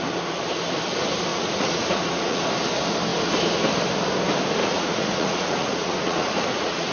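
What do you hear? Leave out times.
Keihan 2200 series electric train running over curved track, its wheel-and-rail noise growing steadily louder.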